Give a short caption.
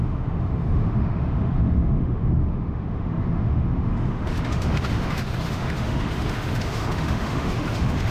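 Strong storm wind rumbling on the microphone.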